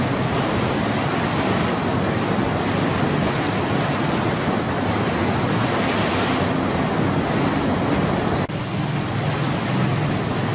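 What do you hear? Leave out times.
Stream water rushing over a rocky cascade, a steady wash of white-water noise.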